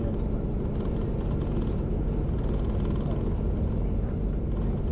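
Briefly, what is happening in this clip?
Diesel engine of the Aso Boy! limited express, a KiHa 183 diesel railcar, running steadily as the train pulls out of the station, heard from inside the passenger car.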